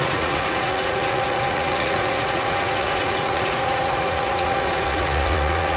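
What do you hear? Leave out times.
Rhaetian Railway Xrotmt 95403 rotary snow blower working at full load, its rotor and machinery running with a steady whine over a constant rush of thrown snow.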